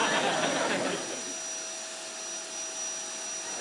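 Vacuum cleaner running. About a second in it drops quieter, leaving a steady hum with a single pitch, and it gets louder again near the end.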